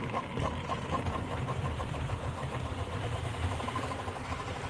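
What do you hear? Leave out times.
Tri-ang Hornby Princess Royal OO gauge model steam locomotive and its coaches running on the track, a steady whirring and rattling of the motor and wheels.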